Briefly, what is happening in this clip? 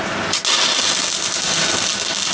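MIG welder making a tack weld on steel.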